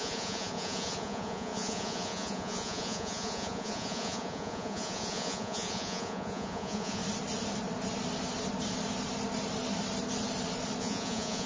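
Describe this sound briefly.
Air-fed gravity-cup paint spray gun hissing, over a steady hum.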